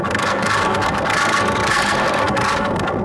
Golden Gate Bridge, San Francisco, Cable Tension
CA, USA